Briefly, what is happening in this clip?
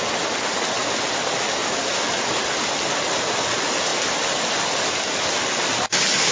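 Bigăr waterfall: many thin streams of water splashing down a moss-covered rock dome into a pool, a steady rush of falling water, running low after a long drought.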